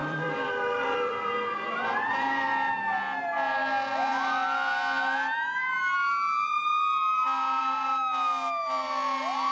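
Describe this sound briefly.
Fire engine responding with its mechanical Q siren wailing, winding up quickly and falling slowly, over and over.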